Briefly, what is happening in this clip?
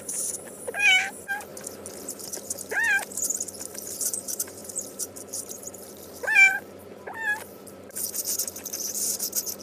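An awake, unanaesthetised 12-year-old cat meowing in about seven short calls.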